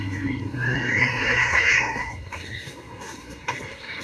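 Domestic cat meowing once, a single long, wavering call of about a second and a half, starting about a second in.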